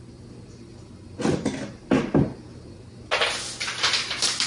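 Handling noise: a few dull knocks and thumps, the loudest two close together about one and a half seconds in, then a couple of seconds of crackly rustling from the shelf kit's packaging and instruction sheet being handled.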